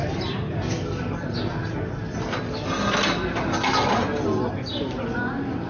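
Outdoor street ambience of indistinct chatter from passersby, with a brief louder noise about halfway through.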